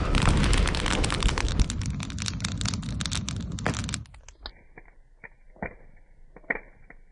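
Wood campfire crackling with dense snaps and pops. About four seconds in the sound drops abruptly to a much quieter, muffled fire giving only an occasional pop.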